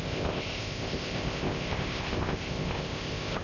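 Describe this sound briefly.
Twin MAN V8 diesel engines driving Marine Jet Power 350X waterjets with the boat running at speed, a steady low engine drone under the rush of the jet wash and wind on the microphone.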